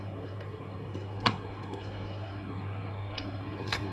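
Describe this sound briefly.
Short sharp metallic clicks of a snake rake and tension wrench working the pins of a clear acrylic practice lock as it is raked open.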